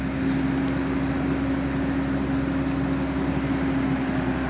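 Steady machine hum with one constant low tone over an even background noise, unchanging throughout.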